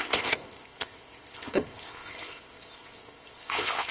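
Water sloshing and swishing against a plastic fishing kayak's hull in a few short bursts, the longest at the start and near the end.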